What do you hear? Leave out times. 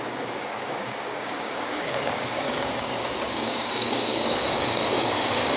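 Model trains running on the layout, with the small electric motor whirring and the wheels rattling along the track.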